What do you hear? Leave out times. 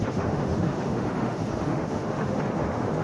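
Fast-flowing river water rushing and churning around a concrete pillar, as a steady loud noise.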